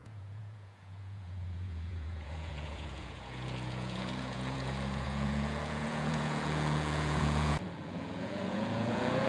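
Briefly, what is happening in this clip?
Classic rally cars driving past one at a time, each engine revving up and easing off as it accelerates through a bend, with sudden changes where one clip cuts to the next. One of them is an orange Porsche 914.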